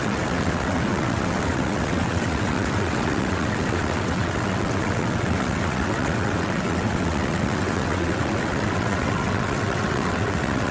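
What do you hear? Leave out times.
Motorized rice thresher running steadily, a loud even drone, as bundles of rice stalks are fed into it to strip the grain.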